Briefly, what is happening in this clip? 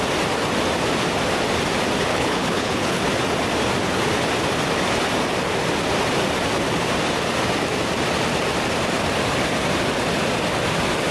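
Class III river rapids: whitewater rushing over rocks in a steady, unbroken rush.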